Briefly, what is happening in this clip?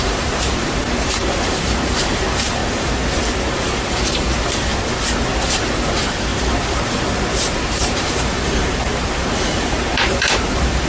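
Small-parts handling at a workbench: needle-nose pliers and a rag worked by gloved hands, giving faint rustling and light scattered clicks over a low hum.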